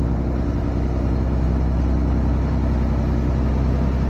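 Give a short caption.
Heavy truck loaded with sand, its engine running steadily as it pulls slowly up a dirt road.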